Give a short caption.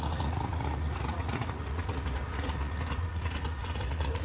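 Car engine idling steadily with a low rumble, holding an even pitch without revving.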